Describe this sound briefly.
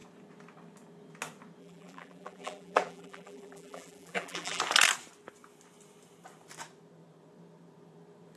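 Plastic water bottle crackling and crunching as small dogs bite and toss it about.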